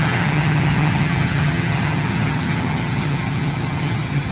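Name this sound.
truck engine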